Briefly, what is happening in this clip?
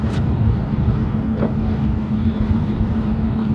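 Steady low hum of the boat's motor running, with a few faint knocks.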